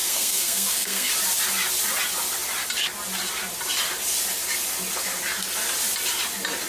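Food sizzling in a hot skillet while a spoon stirs and scrapes through it, with a steady frying hiss and frequent short scrapes.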